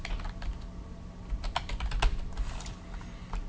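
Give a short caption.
Typing on a computer keyboard: irregular runs of keystroke clicks, over a faint steady hum.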